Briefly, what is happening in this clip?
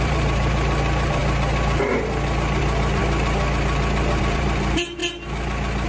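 Mahindra Roxor's 2.5-litre four-cylinder turbo-diesel idling steadily.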